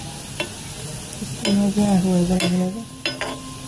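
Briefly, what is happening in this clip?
Gulab jamun balls sizzling as they deep-fry in oil in an aluminium pan, with a steel ladle stirring and turning them and clinking sharply against the pan several times.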